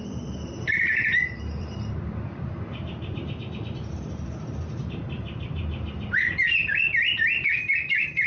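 Caged cucak ijo (green leafbird) singing. A short loud phrase comes about half a second in, then near the end a rapid run of about a dozen loud repeated notes, over fainter high chirping.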